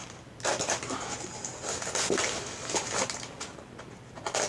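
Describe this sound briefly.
Irregular crinkling and rustling of packaging wrap as it is cut and worked loose with a pocket knife, with scattered small clicks and scrapes against a styrofoam box.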